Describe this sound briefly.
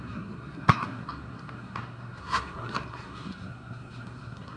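Tan polymer 30-round PMAG magazines clicking and knocking as they are handled and pushed into the nylon and shock-cord pouches of a Taco magazine shingle: a dozen or so short, scattered clicks.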